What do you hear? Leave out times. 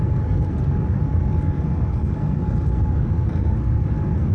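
Jet airliner heard from inside the cabin on final approach and landing.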